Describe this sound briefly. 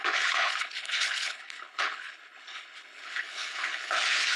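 A few light clinks and knocks of small objects being handled.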